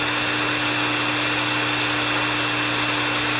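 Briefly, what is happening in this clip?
Electric hair dryer running steadily.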